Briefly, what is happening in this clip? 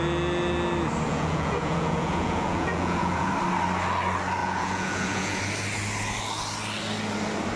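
A tourist coach passing close by.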